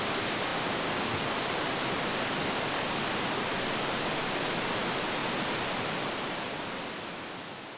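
A steady, even rushing noise with no distinct events, fading away over the last few seconds.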